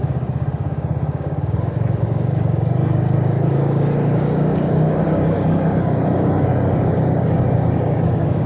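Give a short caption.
Motorcycle engine running on the move.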